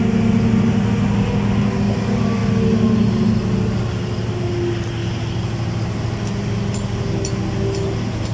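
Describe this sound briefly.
Diesel engine of a mobile crane running steadily.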